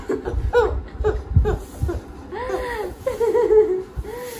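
A young woman laughing in a string of short bursts.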